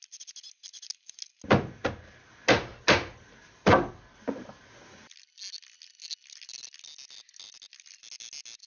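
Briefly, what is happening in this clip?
A string of short, quickly cut power-tool sounds: a loud burst of a detail sander working pine.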